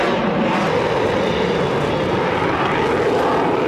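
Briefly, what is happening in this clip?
Military jets flying past: loud, steady jet engine noise.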